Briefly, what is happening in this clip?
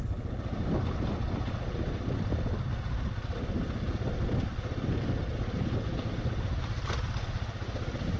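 Motorcycle engine running while riding along a rutted, muddy dirt road, under a steady low rumble with occasional knocks from the bumps.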